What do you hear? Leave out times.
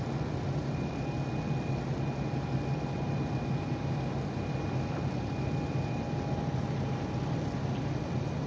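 Heavy vehicle engines idling steadily, a continuous low drone.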